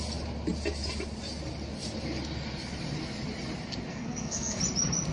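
Open-air harbour ambience: a steady low rumble that eases a little before halfway, with a couple of small clicks about half a second in and faint high bird chirps near the end.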